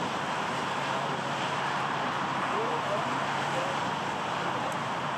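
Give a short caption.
A Boeing 737's jet engines heard as a steady, even rush while the airliner lands and rolls out along the runway, mixed with some wind.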